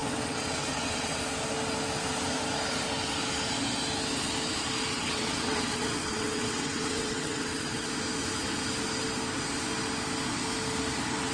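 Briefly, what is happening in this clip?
RC MD 600N scale helicopter in flight: its model gas-turbine engine, main rotor and the electric ducted fan that supplies its tail air run together as a steady whine, one held tone over a loud rushing air noise. The ducted fan is turned down on its throttle curve to cut its current draw.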